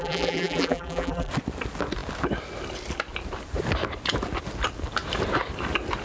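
Close-miked eating sounds: a sip of broth from an instant noodle cup at the start, then irregular wet chewing and mouth clicks, with a metal fork stirring noodles in the cup.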